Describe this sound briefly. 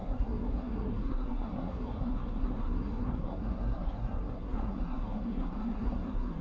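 Car driving on a road: steady engine and tyre rumble, the engine tone drifting slightly up and down.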